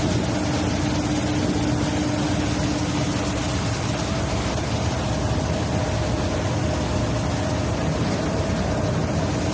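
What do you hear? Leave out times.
Steady drone of a boat's engine with a constant hum, over the continuous rush of churning wake water behind the hull.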